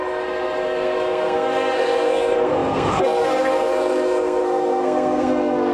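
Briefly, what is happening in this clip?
Multi-chime air horn of a Union Pacific freight locomotive sounding one long blast as the train approaches and passes, its several notes held together as a chord.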